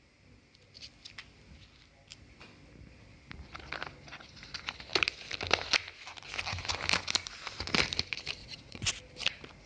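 Thin plastic seal and wrapping of a Kinder Joy egg being peeled and torn open by hand, crinkling. A few scattered crackles at first, then dense, busy crinkling from about three and a half seconds in.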